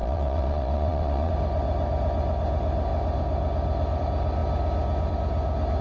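Class 67 diesel locomotive's two-stroke V12 engine running loud and steady with a deep pulsing rumble as the locomotive starts to pull away.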